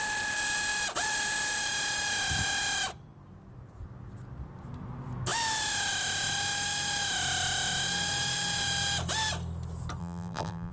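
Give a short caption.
Air ratchet spinning the centre bolt of a bolt-type puller to draw the crankshaft pulley off a Toyota 3S-FE engine. It runs with a steady high whine in four long bursts with short pauses between them, and its pitch dips now and then.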